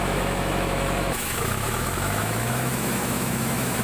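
Mahindra Arjun Novo 605 tractor's diesel engine idling steadily. About one and a half seconds in, the sound changes abruptly: the deep low hum drops away and a slightly higher, steady engine note with more hiss carries on.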